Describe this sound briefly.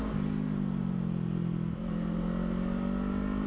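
Kawasaki Eliminator 450's parallel-twin engine running under way at about 60 km/h, heard from the rider's seat. Its note rises slowly and dips briefly a few times.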